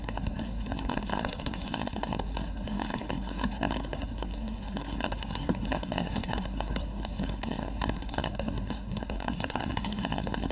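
Vinyl record surface noise: a steady hiss full of irregular crackles and pops, over a low hum.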